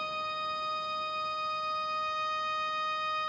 Lübeck, Altstadt, St. Jakobi Kirche zu Lübeck - pipe organ tuning
pipe organ being tuned at the church of saint Jacob. wonderful experience of subtle changing frequencies, reverberated and thus interfering with each other. outside a speeding motorcycle, also reverberated inside the church's body. quite stunning acoustics at this church. visitors talking and walking around the place.
motorcycle
Lübeck, Germany, 3 October